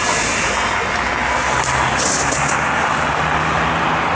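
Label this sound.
footsteps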